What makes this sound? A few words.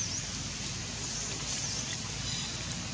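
engine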